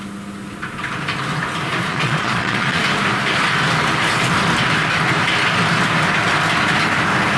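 Model train running along track laid on cork, a steady whirr of its motor and wheels on the rails, growing louder over the first few seconds as it comes toward the camera. The track has cork under it but no ballast yet.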